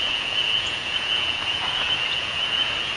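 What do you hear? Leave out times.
A chorus of frogs calling continuously, a steady high-pitched ringing that doesn't break.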